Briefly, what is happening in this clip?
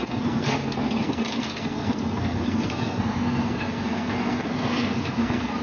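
Doosan Solar 500LC-V excavator running under load, its diesel engine giving a steady hum, with a few sharp knocks and scrapes as the bucket works in the rock pile.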